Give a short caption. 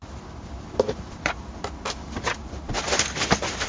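Clothes being handled and folded for packing: fabric rustling with scattered soft taps and clicks at irregular moments.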